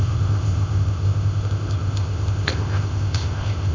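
Steady low hum of a running kitchen appliance motor, with a few light utensil clicks in the second half.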